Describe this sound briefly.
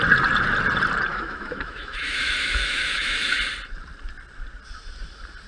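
A scuba diver breathing through a regulator underwater.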